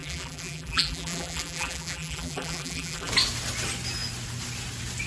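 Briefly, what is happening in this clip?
A flock of turkey poults about two weeks old peeping: many short, scattered chirps.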